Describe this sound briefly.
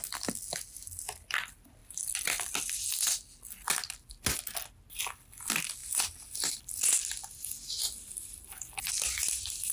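Wax-coated, slime-soaked melamine sponge crackling and crunching as a crinkle-cut blade slices through its brittle coating and fingers break the pieces apart: an uneven run of crisp cracks, some loud. Recorded through an iPhone's built-in microphone.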